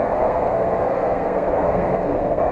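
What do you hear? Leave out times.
Engine of a Unimog-based off-road truck running under load as it drives through deep mud, a steady low rumble whose pitch wavers up and down.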